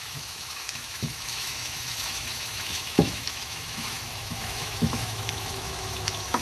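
Spiced beef for kala bhuna sizzling steadily in a pan over a low flame. It is being stirred with a wooden spatula, with a few sharp knocks of the spatula against the pan.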